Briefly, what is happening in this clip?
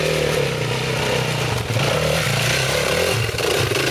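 Dirt bike engines revving up and easing off repeatedly under load as the bikes climb a muddy trail, the engine pitch rising and falling.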